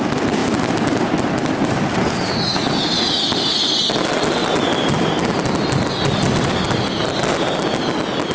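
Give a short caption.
Mascletà firing: a dense, continuous barrage of firecracker bangs and aerial bursts.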